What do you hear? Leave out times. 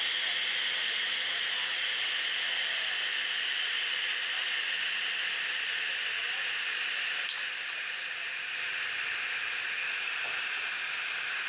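Large radial arm saw motor starting up.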